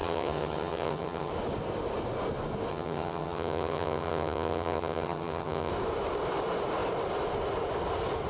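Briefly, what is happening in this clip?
Electric-hauled freight train of car-carrier wagons rolling steadily across a stone viaduct, a continuous rail rumble and rattle of wheels and wagons.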